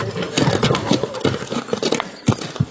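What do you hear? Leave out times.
Hooves clopping irregularly on hard ground: a string of uneven sharp knocks and clicks.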